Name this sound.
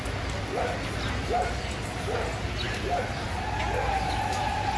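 dog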